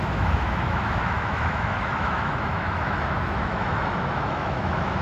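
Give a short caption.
Interstate highway traffic: semi-trucks and cars passing at speed, with tyre and engine noise and strong wind buffeting the microphone.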